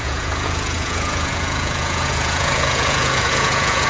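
2007 Honda Civic's four-cylinder engine idling steadily, with the AC compressor clutch disengaged after the climate control was unplugged. The running noise grows gradually louder and hissier in the second half.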